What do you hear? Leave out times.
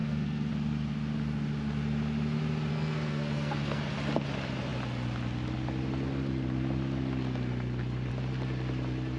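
Off-road 4x4 engines running at low revs as the vehicles crawl along a rutted dirt trail, the engine note rising and falling a little.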